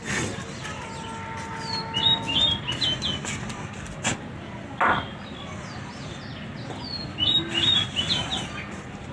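Small birds chirping in two bouts of quick, repeated short notes, about one and a half seconds in and again near the end. About four and a half seconds in comes a single sharp knock, the loudest sound: a clay brick set down on a stack of bricks.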